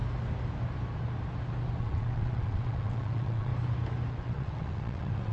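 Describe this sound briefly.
Idling vehicle engine: a steady low hum with a faint noisy background, unchanging throughout.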